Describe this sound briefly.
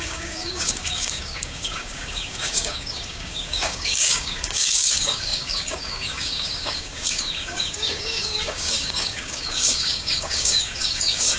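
Poultry chicks peeping in quick, short falling peeps, faint and scattered.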